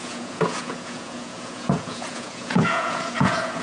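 A basketball bouncing on hard ground, four bounces at uneven intervals, the loudest about three quarters of the way through.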